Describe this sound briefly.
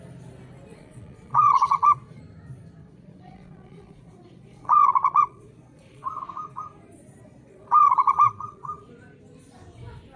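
Zebra doves (perkutut) cooing.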